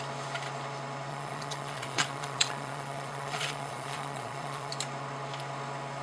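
A steady low hum of room background, with a few soft clicks of a computer mouse: one about two seconds in, another shortly after, and more around three and a half and five seconds.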